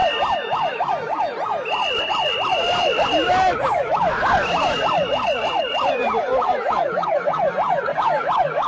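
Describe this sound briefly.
Handheld megaphone's built-in siren sounding continuously in a fast rising-and-falling warble.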